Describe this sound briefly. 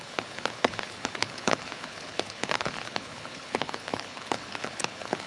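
Heavy rain falling steadily: an even hiss with many sharp individual drop hits throughout.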